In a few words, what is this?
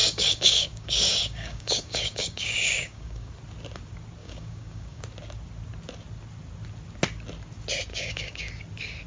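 whispering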